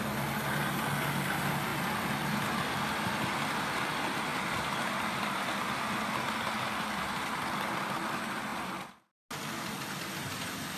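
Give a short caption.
OO-scale model diesel locomotives running along the layout's track.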